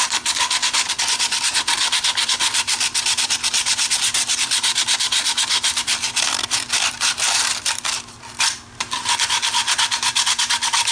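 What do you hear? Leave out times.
Hand-sanding the cut edges of 3-inch ABS plastic pipe with 100-grit sandpaper: fast back-and-forth rasping strokes.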